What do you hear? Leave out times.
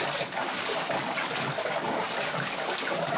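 Water splashing and sloshing in a plastic kiddie pool as two small dogs wade and play in it, in irregular bursts with no steady rhythm.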